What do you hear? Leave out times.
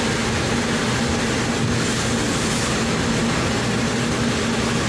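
Electric inflation blower of an inflatable paint booth running steadily, a constant hum over airflow noise as it keeps the booth inflated.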